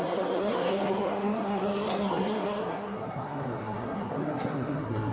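Street traffic: a vehicle engine humming steadily close by, its hum dropping lower from about three and a half seconds in.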